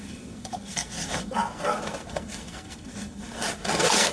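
Cardboard mailer box being opened by hand: the flaps scrape and squeak in short bursts, then a louder crackling rustle about four seconds in as a flap is pulled back.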